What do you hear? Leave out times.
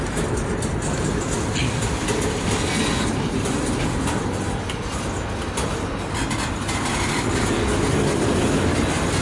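Freight cars of a mixed freight train (an open-top hopper.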